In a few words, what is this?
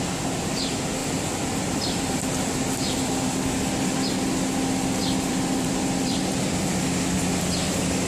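air conditioner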